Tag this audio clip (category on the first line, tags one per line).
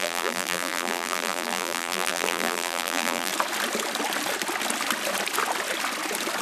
Soundscapes > Nature
river
waterstream
stream
creek